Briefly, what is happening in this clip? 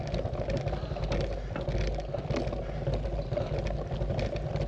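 Road bike in motion: steady wind and road rumble on the microphone, with scattered small clicks and rattles.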